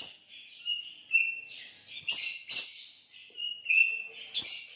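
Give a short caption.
Sooty-headed bulbul (kutilang) singing in bursts of short chirped and whistled phrases, some with a quick pitch slide.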